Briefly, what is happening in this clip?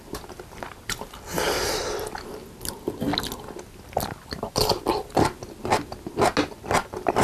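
Close-miked eating of creamy carbonara spaghetti.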